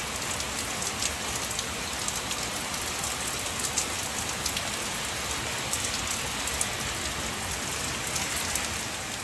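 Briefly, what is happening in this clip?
Steady rain falling on leafy garden plants, with many close single drops clicking.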